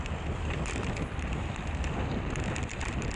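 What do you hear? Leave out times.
Wind buffeting the microphone of a camera mounted on a moving bicycle, with a steady low rumble and many short clicks and knocks.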